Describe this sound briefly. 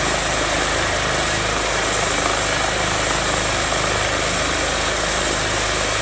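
Airbus H145 rescue helicopter's twin turboshaft engines and rotor running steadily on the ground with the rotor turning, a continuous loud rotor and turbine noise with a steady high-pitched whine on top.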